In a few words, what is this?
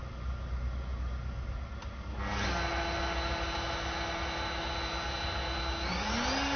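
router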